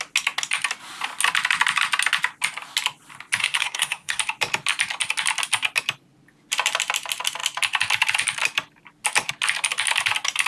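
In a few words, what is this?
keyboard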